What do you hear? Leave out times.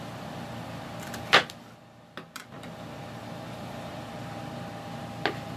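Chef's knife dicing carrot on a wooden cutting board: scattered sharp knocks of the blade meeting the board.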